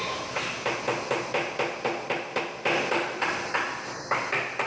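Hammer striking in quick, even blows, about four a second, starting about half a second in, with a short pause about four seconds in.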